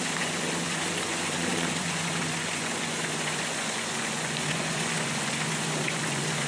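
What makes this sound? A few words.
engine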